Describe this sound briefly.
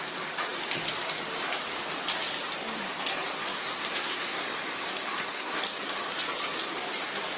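Heavy rain falling steadily: a dense, even hiss peppered with frequent sharp taps of drops striking nearby surfaces.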